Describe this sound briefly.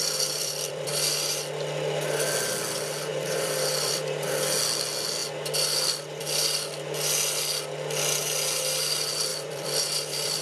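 JET JWL-1443 wood lathe running, with a hand-held turning tool cutting the spinning silverberry wood: a steady motor hum under the hiss and scrape of the cut.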